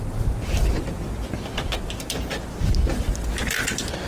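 Light metallic clicks and clinks of hands working a battery cable terminal and its clamp hardware into place, with one louder clink late on.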